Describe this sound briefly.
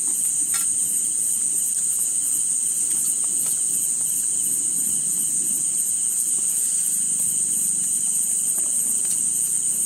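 Crickets chirping in a steady, unbroken high-pitched trill.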